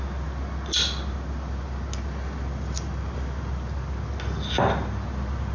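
Metal teaspoons clinking while scooping soft semolina cream. There are two sharp clinks, about half a second in and about four and a half seconds in, the second one fuller and louder, with a few faint ticks between.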